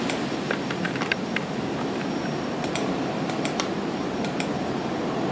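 A scattering of faint, short clicks from a computer mouse over a steady background hiss.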